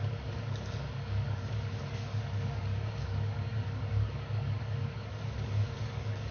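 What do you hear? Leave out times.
A steady low hum throughout.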